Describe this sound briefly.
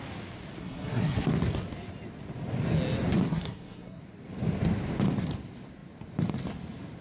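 Aerial firework shells bursting overhead.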